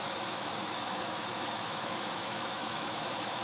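Battered banana pieces frying in hot oil in a cast iron skillet: steady sizzling.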